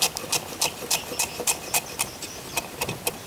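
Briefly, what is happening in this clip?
Chef's knife finely chopping lemongrass on a wooden cutting board.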